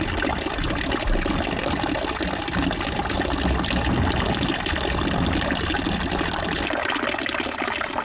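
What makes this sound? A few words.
pouring water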